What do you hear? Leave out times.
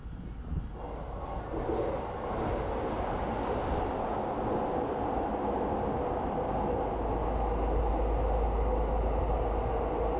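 Train running on the rails.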